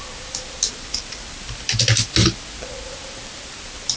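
Computer keyboard keys being pressed: a few scattered, quiet clicks, with a quick cluster about two seconds in that holds the loudest click.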